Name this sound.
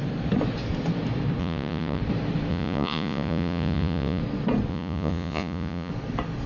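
kitchen utensils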